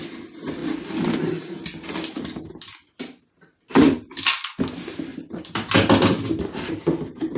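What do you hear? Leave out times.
Cardboard shipping box being handled and opened: scraping and rubbing of cardboard as the flaps are pulled open.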